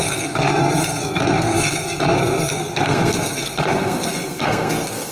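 Women inmates' footsteps marching in step on a hard floor: a regular heavy thud a little more often than once a second.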